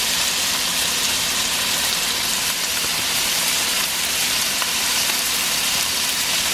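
Cubes of raw pork frying in hot oil in a pan: a steady sizzle, with a low steady hum beneath it.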